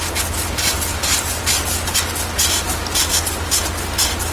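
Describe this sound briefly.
Ratchet wrench with a 32 mm socket loosening the oil filter housing cover on a 2.0 TDI diesel engine.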